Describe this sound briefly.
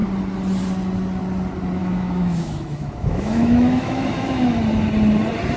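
Diesel engines of double-decker buses running as they pull in, the engine note rising and falling several times as they change gear and speed.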